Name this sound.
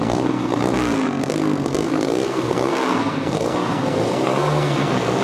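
motorcycle exhaust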